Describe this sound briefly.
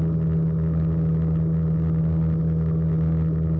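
Small fishing boat's engine running at a steady speed, a constant low drone that holds one pitch throughout.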